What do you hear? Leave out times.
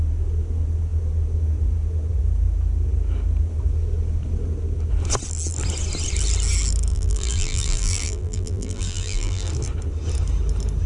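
Steady low rumble of wind buffeting the camera's microphone.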